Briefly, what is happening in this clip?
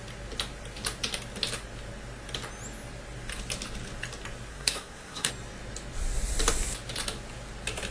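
Computer keyboard being typed on in irregular runs of keystrokes.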